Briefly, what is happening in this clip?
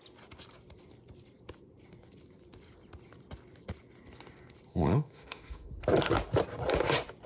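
Rigid plastic card toploaders clicking and clacking against each other as a stack of trading cards is flipped through by hand.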